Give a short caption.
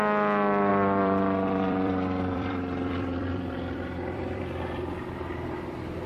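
Zlin 142C aerobatic plane's inverted six-cylinder Walter engine and propeller running hard through aerobatic manoeuvres.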